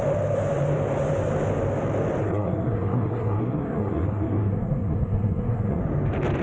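Loud, steady rush of airflow over the camera's microphone in wingsuit flight, with a low rumble beneath it; the noise starts to change near the end.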